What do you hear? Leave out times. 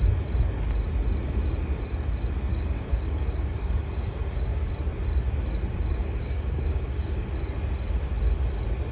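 Insects chirping steadily in a rapid, even pulse, high-pitched, over a low background rumble.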